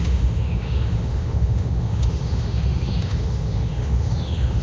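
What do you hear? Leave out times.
A bird singing short falling whistles, repeated in runs of a few with pauses between. Under it run a steady low rumble and a thin, steady high whine.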